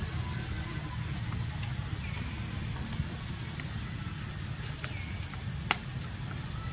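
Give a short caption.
A handful of sharp clicks and crackles from a plastic water bottle being handled by a pig-tailed macaque, scattered over a steady high insect drone and a low outdoor rumble.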